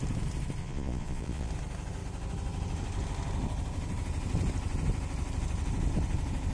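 A fishing boat's engine running with a steady low rumble.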